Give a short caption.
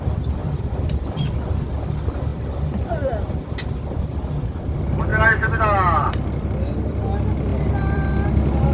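A fishing boat's engine running steadily under way.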